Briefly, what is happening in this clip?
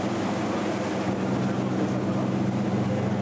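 Ferry engine running at steady cruising speed, a low drone under the rush of wake water.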